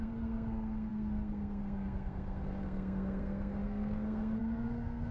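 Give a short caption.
Honda CBR600RR inline-four engine with a Yoshimura exhaust, running under steady part throttle, its pitch rising and falling gently through the curves, with wind noise underneath.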